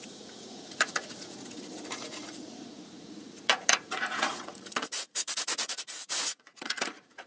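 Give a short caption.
Paintbrush scrubbing rust converter onto a rusty steel truck floor pan.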